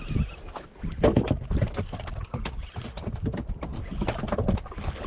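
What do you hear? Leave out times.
Water sloshing against a small boat's hull with wind buffeting the microphone, broken by scattered clicks and knocks of handling the spinning rod and reel.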